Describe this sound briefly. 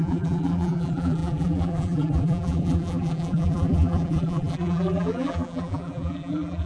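Car engines idling with a steady low hum.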